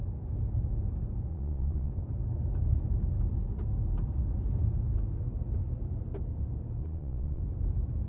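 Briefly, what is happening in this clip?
Road and engine rumble heard inside a moving vehicle's cabin.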